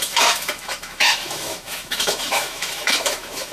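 Cardboard product box being opened by hand: a few short scrapes and rustles of card sliding against card, the loudest two near the start and fainter ones after.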